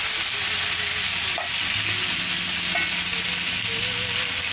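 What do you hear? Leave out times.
Mushrooms and onion wedges sizzling in oil in a cast iron skillet, with a few sharp clicks of tongs stirring them against the pan.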